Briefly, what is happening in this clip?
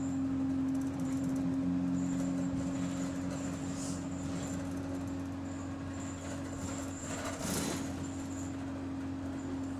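A bus's diesel engine running, heard from inside the passenger saloon.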